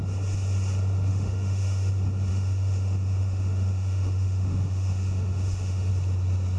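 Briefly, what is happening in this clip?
Outboard motor of an inflatable chase boat running at steady speed, a constant low drone, with wind buffeting the microphone in gusts and water rushing past the hull.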